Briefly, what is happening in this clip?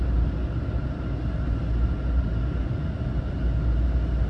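Long Island Rail Road M9 electric multiple-unit train running steadily, heard from on board: a continuous low rumble of wheels on rail with a steady electric whine at a few fixed pitches from the traction drive.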